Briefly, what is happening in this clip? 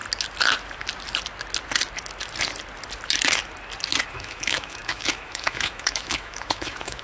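Tasmanian devil's jaws crunching on bone while feeding.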